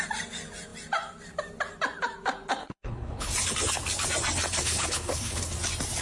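A person laughing in a quick run of short bursts, which stops suddenly about halfway through. Then comes a steady hiss of water spraying from a garden hose nozzle while a dog snaps at the stream.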